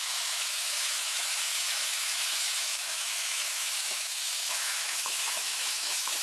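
Shell-on shrimp frying in hot oil in a wok: a steady sizzle, with light spatula scrapes as they are stir-fried.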